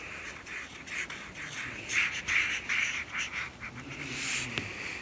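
Felt-tip marker tip scraping across paper in a run of short, quick strokes.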